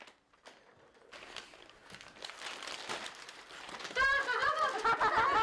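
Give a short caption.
Crumpled paper crinkling and crackling as paper balls are handled and smoothed open.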